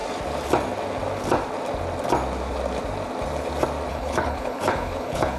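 Kitchen knife chopping onion on a wooden cutting board: about eight sharp, unevenly spaced knocks of the blade on the board. Underneath runs a steady hiss and a low hum that cuts in and out.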